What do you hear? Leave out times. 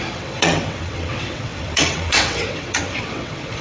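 Metal spatula knocking and scraping against a metal kadhai as besan bari are turned in frying oil: about ten sharp clinks at irregular intervals.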